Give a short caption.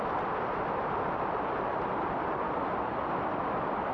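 Stream water pouring over a small rocky waterfall and splashing onto the rocks below, a loud, steady rush heard close up.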